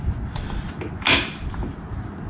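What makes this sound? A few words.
cordless drill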